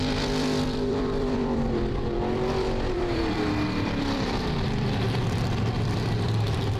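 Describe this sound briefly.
Mega mud truck's engine running at high revs as the truck ploughs through a deep mud pit, its pitch wavering and dipping a few times.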